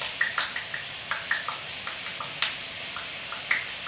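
Palm sugar and fish sauce seasoning liquid simmering in a nonstick wok: a faint steady hiss with irregular small pops and crackles as bubbles burst.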